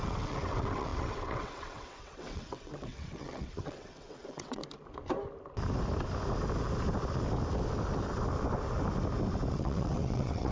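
Wind rushing over the microphone and fat-bike tyres rumbling on a dirt trail during a fast ride. The noise drops off for a few seconds, with some sharp clicks and rattles, then comes back loud suddenly about six seconds in.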